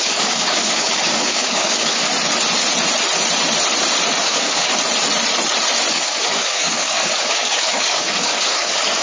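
Hailstorm with heavy rain: a loud, steady hiss of hailstones and rain pelting down, thick with small impacts.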